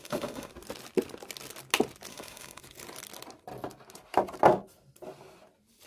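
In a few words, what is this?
plastic bag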